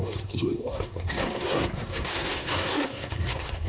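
Rustling and scraping of a small fabric mini backpack being handled and its pockets opened, in several short noisy bursts, loudest about halfway through.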